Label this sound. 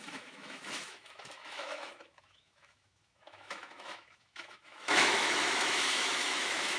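stones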